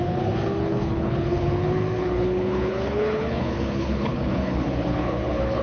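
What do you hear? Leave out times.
A group of sport motorcycles racing on a circuit, several engines revving at once. Their pitches repeatedly climb and fall as the bikes accelerate and pass.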